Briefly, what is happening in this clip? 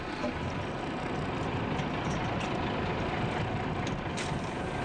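Steady low rumble of a fishing boat at sea, its engine idling under wind and wave noise.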